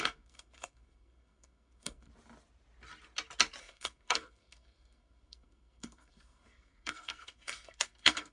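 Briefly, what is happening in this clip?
Clear sticky tape being pulled and torn off a desk tape dispenser and pressed onto a paper book jacket: scattered clicks and short rips that come in three short spells.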